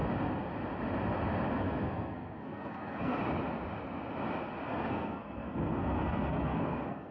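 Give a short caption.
La Palma volcano's vent jetting pyroclasts and bombs.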